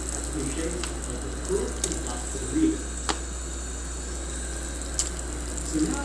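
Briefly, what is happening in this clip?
Meatballs in tomato sauce simmering in a pot, a steady bubbling hiss.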